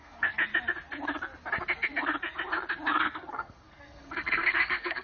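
A chorus of frogs giving rapid, pulsed breeding calls, quite noisy, in two bouts with a short lull about three and a half seconds in.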